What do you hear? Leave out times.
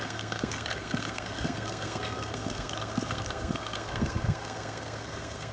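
Quarter horse gelding loping on soft arena dirt: irregular, muffled hoofbeats over a steady low hum.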